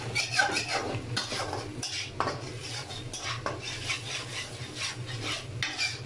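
A slotted metal spatula scraping and clinking against a steel wok in quick, irregular strokes, stir-frying chicken and egg in oil, with light sizzling underneath.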